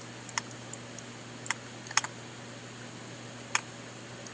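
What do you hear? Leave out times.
About five scattered, sharp clicks from a computer mouse and keyboard being worked, over a steady low hum.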